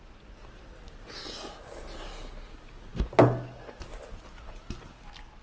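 Close-miked mouth sounds of a man eating with his hands: soft chewing, two breathy rushes about one and a half seconds in, and one loud, short throaty sound, like a snort or grunt, about three and a half seconds in.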